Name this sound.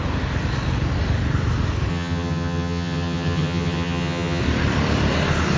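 engine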